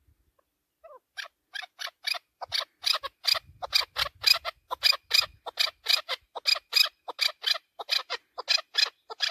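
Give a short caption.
Chukar partridge calling.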